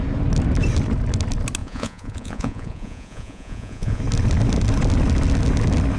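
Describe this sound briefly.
Mountain bike ridden fast down a dirt singletrack.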